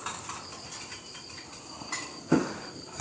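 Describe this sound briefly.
Crickets chirring steadily in a thin high pitch.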